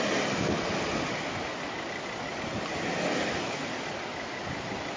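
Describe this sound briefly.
Ford Ranger ute engine working through soft sand: the revs build steadily.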